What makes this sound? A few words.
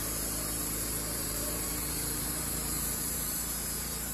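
sawmill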